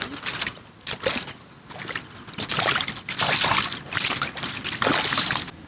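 Water splashing and sloshing at the bank in a run of short bursts that stop suddenly, with a single sharp click a little over half a second in.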